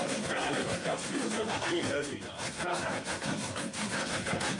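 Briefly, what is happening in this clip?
Small hand saw cutting wood in a door opening, in repeated quick back-and-forth strokes.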